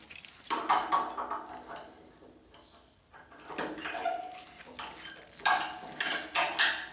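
Copper pipe being handled and fitted at a radiator valve: scraping at first, then a quick series of sharp metallic clinks and taps in the second half.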